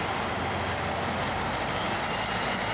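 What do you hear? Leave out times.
Pickup trucks driving slowly past, one towing a loaded trailer: steady engine and tyre noise with a low rumble, and a couple of faint clicks.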